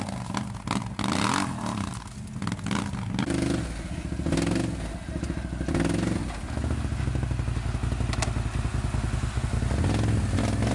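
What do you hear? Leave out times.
Can-Am ATV engines revving up and down as the quads crawl over rocks and claw up a dirt bank, with stones and tyres clattering and knocking.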